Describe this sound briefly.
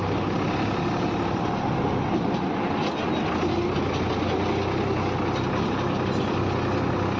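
Farm tractor's diesel engine running steadily, heard from the driver's seat as the tractor drives slowly.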